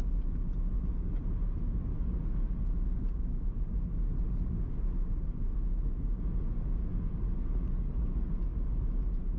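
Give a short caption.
Steady low rumble of road and engine noise heard from inside a moving car.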